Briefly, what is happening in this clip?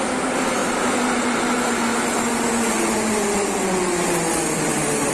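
Moscow Metro 81-717.5M/714.5M subway train running into the platform and slowing, its traction motor and gear whine falling steadily in pitch over the wheel and rail rumble.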